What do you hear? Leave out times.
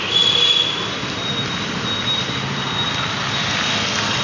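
Busy city road traffic running steadily, with vehicle horns honking several times.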